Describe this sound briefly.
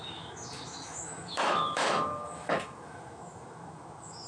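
Three blows of a rawhide mallet on the hub of a cast iron bandsaw wheel, tapping the tight-fitting shaft and bearings into place; the first two are the loudest, and the metal rings briefly after them.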